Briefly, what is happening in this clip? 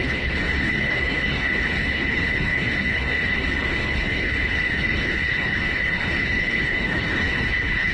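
Radio-control model airplane's motor and propeller running steadily in flight, heard as a high whine from the onboard camera's microphone, with wind rumbling on the mic.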